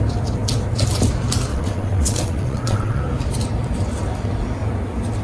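Irregular light ticks and taps of Onagadori chicks pecking at seed and stepping on newspaper, a few louder ones about half a second in, over a low steady hum.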